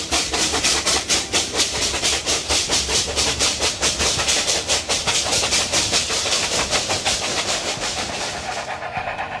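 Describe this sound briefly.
Narrow-gauge steam locomotive working past with rapid, rhythmic exhaust chuffs and loud hissing from its open cylinder drain cocks.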